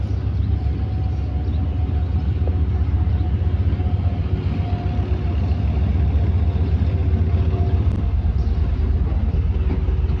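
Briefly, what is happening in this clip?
Pakistan Railways ZCU-30 diesel locomotive departing.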